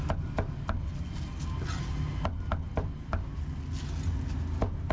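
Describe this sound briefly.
A steel cleaver chopping braised pork offal and crispy pork belly on a thick round wooden chopping block.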